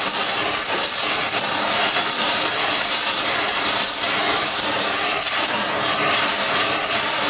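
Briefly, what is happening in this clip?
Oxy-fuel torch flame hissing steadily at an even level as it heats a motorcycle cylinder head.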